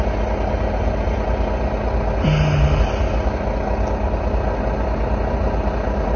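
Steady low rumble of an idling engine, with a short low hum about two seconds in.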